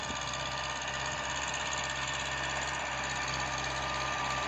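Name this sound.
tractor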